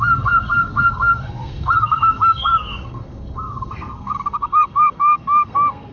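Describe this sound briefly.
Female zebra dove (perkutut) calling for a male.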